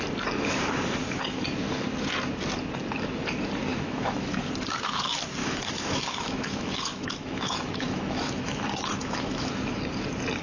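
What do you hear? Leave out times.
Close-miked chewing and biting of battered fried shrimp in sweet-and-sour sauce, a steady run of wet crunching and mouth clicks. The glutinous-rice batter has gone less crisp than usual in the damp weather.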